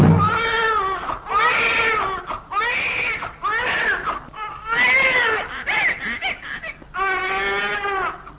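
Infant crying: about seven wailing cries, each roughly a second long, with short breaths between.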